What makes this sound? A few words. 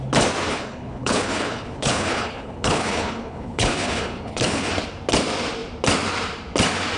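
nail gun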